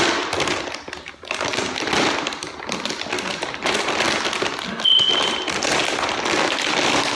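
Plastic bag of hamster food crinkling and crackling as it is tugged and pulled open by hand, in irregular bursts with a few sharper cracks.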